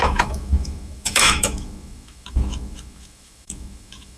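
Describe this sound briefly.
About a dozen faint, irregularly spaced clicks and taps of small tools and parts being handled while a MacBook Pro 13-inch (A1989) is taken apart to remove its logic board.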